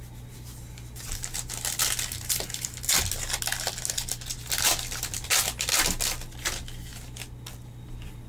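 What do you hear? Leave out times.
A foil trading-card pack being torn open and crinkled by hand.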